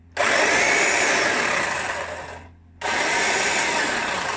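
Black & Decker GT350 corded electric hedge trimmer running with its blades moving freely in the air. It is switched on about a third of a second in and runs for just over two seconds before stopping. It is switched on again about three seconds in.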